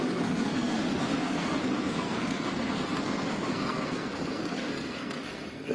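A large gathering of members thumping their wooden desks in approval, a dense, continuous clatter of many knocks that tapers slightly near the end.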